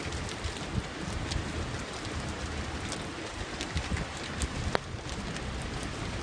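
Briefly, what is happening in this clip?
Heavy rain falling steadily, with single drops clicking sharply close by and an uneven low rumble underneath.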